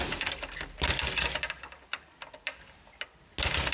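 Leather speed bag being punched in a simple beginner's rhythm, rattling against its rebound board in quick runs of clicks. The strikes thin out to a few scattered knocks about halfway through, then pick up again near the end.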